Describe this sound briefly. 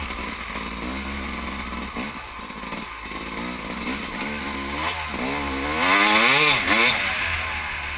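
Yamaha YZ250 two-stroke dirt bike engine riding a trail, its pitch rising and falling as the throttle is opened and closed several times.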